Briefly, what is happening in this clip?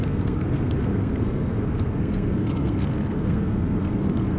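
Steady low roar of a Boeing 787 Dreamliner's cabin in cruise, with scattered crinkles and clicks of foil and plastic food wrappers being handled at the tray table.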